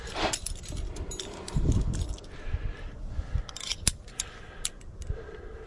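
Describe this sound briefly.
Metal climbing gear (carabiners and quickdraws on a harness) clinking and clicking irregularly as the climber moves on the rock, over a low rumble.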